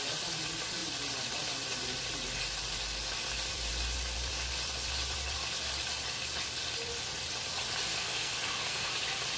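Chicken pieces frying in hot oil in a large wok, a steady sizzle.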